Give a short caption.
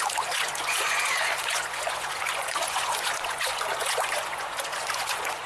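Shallow sea water splashing and trickling at the shore in a steady wash of small splashes.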